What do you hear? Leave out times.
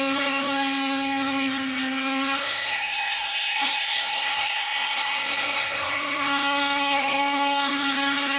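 Ryobi oscillating multi-tool running with a plunge blade, cutting a hole through a caravan's side wall.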